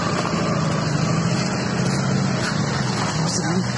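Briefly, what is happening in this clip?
A car engine running, its pitch slowly rising and falling, with voices over it.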